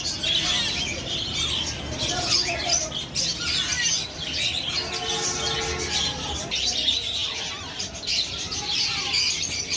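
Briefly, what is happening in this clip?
A brood of Alexandrine parakeet chicks calling and chirping continuously, many voices overlapping: begging calls at hand-feeding time.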